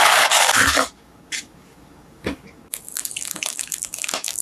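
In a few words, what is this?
cream puff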